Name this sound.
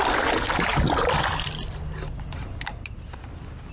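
water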